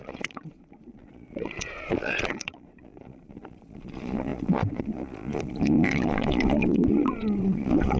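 Ocean surf heard from a camera held underwater: muffled gurgling and bubbling with scattered knocks, then a louder churning rush of water from about five and a half seconds in.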